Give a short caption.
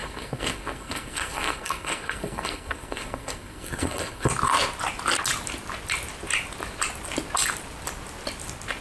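A person chewing and crunching food with the mouth: rice eaten by hand and bites of fresh cucumber, an irregular run of short crisp crunches and wet mouth clicks.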